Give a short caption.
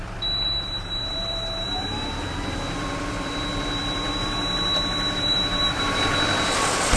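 Tractor diesel engine running.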